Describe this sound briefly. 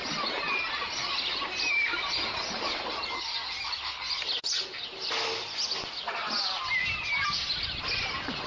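Many birds calling at once.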